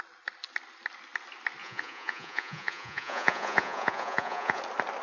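Audience applauding: a few distinct claps at about three a second at first, then the whole crowd joins in and the applause swells about three seconds in.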